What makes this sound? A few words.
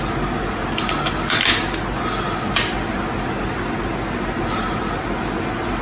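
plastic sheet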